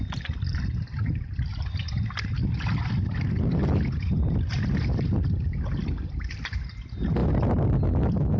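Wind buffeting the microphone over water lapping and splashing against a boat's hull. The rumble grows louder and steadier about seven seconds in.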